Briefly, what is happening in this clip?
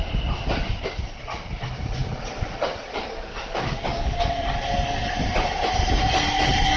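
JR Central electric train moving along a station platform, its wheels clacking over the rail joints.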